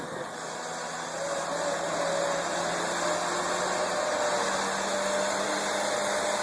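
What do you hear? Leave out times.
John Deere 764 High Speed Dozer's 6.8-litre diesel engine running under load as the machine pushes black dirt, growing fainter as it moves off.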